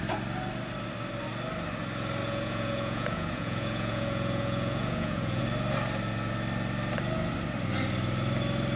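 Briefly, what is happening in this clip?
Small engine of a towable backhoe running steadily as it powers the machine.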